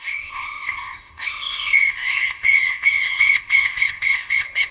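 Herring gull giving its long call: two long drawn-out wails, then a fast run of short yelping notes at about five a second that trails off near the end.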